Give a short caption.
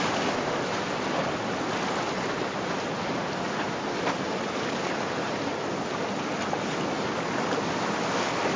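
Ocean surf washing over a rocky shoreline.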